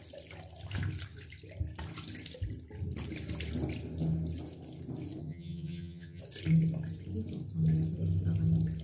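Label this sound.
tap water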